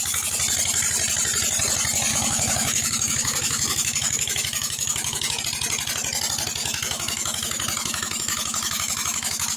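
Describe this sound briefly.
Petter diesel engine running steadily as it drives a tube well pump, with water rushing out of the delivery pipe into a concrete tank.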